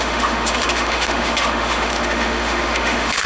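Light cardboard and plastic packaging rustle and clicks as a small cardboard box is opened and a plastic-wrapped pocket sharpener is pulled out, with a brief louder crinkle about three seconds in.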